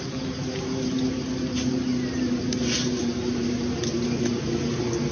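A motor engine running steadily with a low, even hum. A few faint, brief high ticks come through about one and a half and two and a half seconds in.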